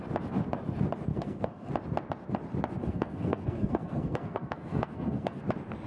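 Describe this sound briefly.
Chalk writing on a blackboard: a quick, irregular run of sharp chalk taps and scrapes as letters are written out.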